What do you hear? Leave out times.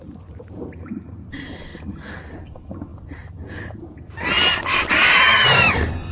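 Sound-designed baby dragon calls.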